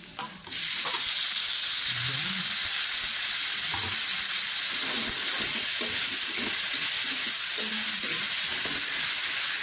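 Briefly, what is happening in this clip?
Sliced tomatoes and onions frying in plenty of hot oil in a frying pan.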